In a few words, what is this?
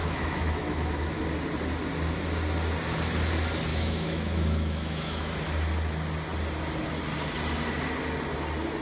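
diesel train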